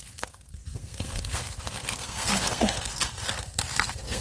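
Dry fallen leaves rustling and crackling as a hand moves through the leaf litter, getting louder about a second in.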